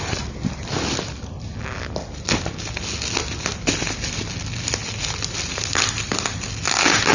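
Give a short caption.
Packing tape being torn off a cardboard parcel box, with scattered rustles and ticks.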